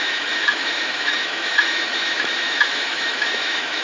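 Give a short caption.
Several opened, failed hard drives running: a steady high whine from the spinning drives.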